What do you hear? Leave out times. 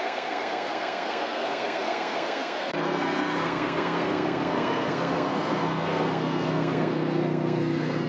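Electric commuter trains running on the rails as a steady rumble.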